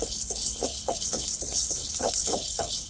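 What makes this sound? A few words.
ladle stirring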